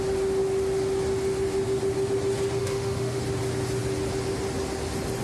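A row of fibre-opening machines in a textile-waste recycling mill running, with their electric motors and duct blower fans: a loud, steady machine drone with a constant mid-pitched hum on top and a lower hum that grows stronger about halfway through.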